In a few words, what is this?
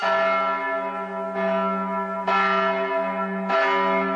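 church bell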